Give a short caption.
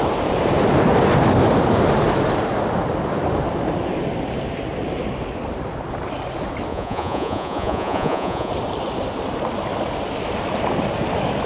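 Small sea waves washing over shoreline rocks, swelling and ebbing in slow surges, with wind on the microphone.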